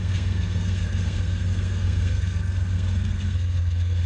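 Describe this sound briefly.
BMW R1200GS boxer-twin engine under way, rising in pitch as it pulls.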